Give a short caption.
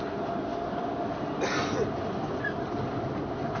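Copenhagen S-train heard from inside the carriage running through the tunnel: a steady rumble of wheels on the track under a constant whine.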